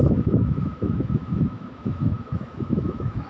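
Chu-Kuang Express train running into the station, its wheels rumbling and clattering unevenly on the rails, with a faint steady high tone over it.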